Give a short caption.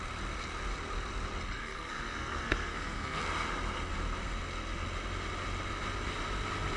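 Racing kart engine at full race pace, heard from on board, its revs rising and falling through corners and straights, with a strong low rumble and a few sharp knocks.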